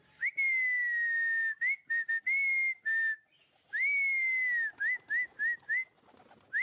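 A person whistling loud, high calls to bring pigeons in to land: long notes that swoop up and then slowly fall, mixed with runs of short rising chirps.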